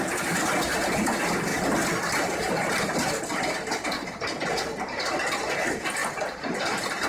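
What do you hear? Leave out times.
Large hailstones, with rain, hitting the office's glass windows at high speed.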